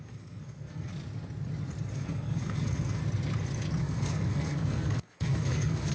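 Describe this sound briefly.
Steady low rumble of road and engine noise from a car driving along a highway.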